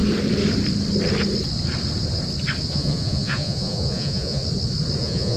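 Insects trilling steadily outdoors: a continuous high, finely pulsing buzz. A faint low hum fades out about one and a half seconds in, and a few soft ticks are scattered through it.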